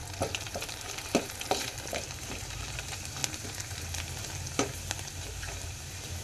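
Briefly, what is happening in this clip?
Sun-dried rice fryums (murkula) sizzling as they deep-fry in hot oil in an aluminium kadai, stirred with a metal slotted spoon. A handful of sharp clicks and taps stand out over the steady hiss.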